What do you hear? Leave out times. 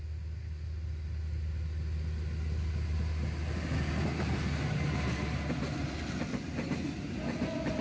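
Diesel locomotive approaching, its low engine drone growing steadily louder.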